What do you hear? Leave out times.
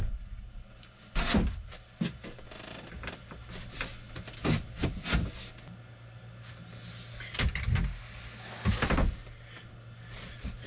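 Repeated wooden knocks and clunks as an oak board is handled and fitted under a lift-up bed in a van, over a low steady hum.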